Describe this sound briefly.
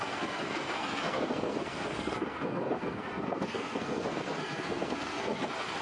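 Caterpillar 345CL excavator's diesel engine working hard as the machine hauls a bulldozer out of a ditch.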